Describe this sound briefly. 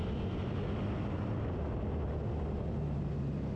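Suzuki V-Strom 650's V-twin engine running under way, its pitch rising and falling as the rider works the throttle through the bends, with air rushing past.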